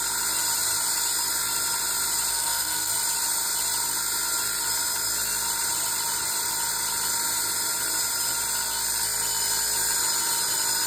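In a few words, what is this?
angle grinder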